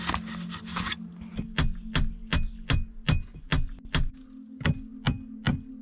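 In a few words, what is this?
hammering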